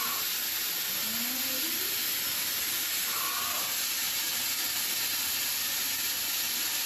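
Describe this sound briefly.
CNC vertical milling machine cutting steel with an end mill.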